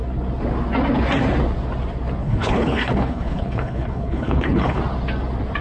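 Sailboat's inboard engine droning steadily under way, with irregular rustling, flapping and sharp clicks from the mainsail and its rigging as the sail is hoisted.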